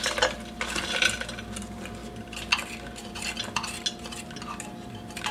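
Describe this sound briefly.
Frozen pineapple chunks scooped with a stainless steel measuring cup and dropped into a ceramic slow cooker crock: scattered clinks and rattles of the metal cup and hard frozen pieces.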